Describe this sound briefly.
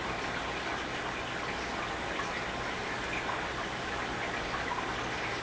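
Steady background hiss with a low electrical hum, the noise floor of a home recording microphone.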